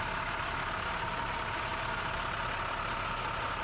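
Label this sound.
truck engine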